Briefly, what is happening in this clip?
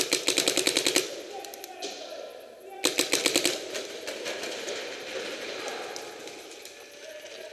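Paintball marker fire.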